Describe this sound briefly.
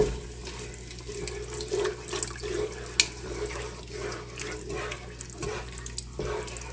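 Milk poured in a thin stream from a carton into a pot of soup, splashing steadily into the liquid, with a wooden spoon stirring and a few light knocks against the pot.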